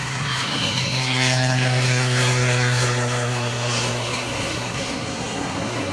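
Belite Chipper's Rotax 912 UL four-cylinder engine and propeller lifting off and climbing past. The drone swells to its loudest about two seconds in as its pitch drops, then fades, and it cuts off suddenly near the end.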